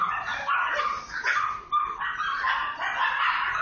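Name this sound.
puppy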